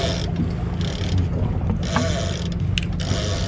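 Suzuki 350 outboard motor running at trolling speed with a steady low drone, while water washes against the boat's hull in hissing surges about once a second.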